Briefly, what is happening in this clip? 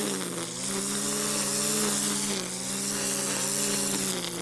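Husqvarna petrol brushcutter with a Stihl AutoCut 46-2 nylon-line head cutting tall grass. The two-stroke engine runs at high revs.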